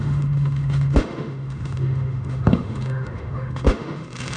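A 12-shot consumer firework cake firing: four sharp reports at roughly one-second intervals, the third one doubled, then a short spell of fine crackling near the end, over a steady low hum.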